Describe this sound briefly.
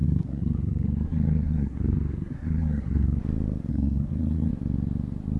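Domestic cat purring close to the microphone.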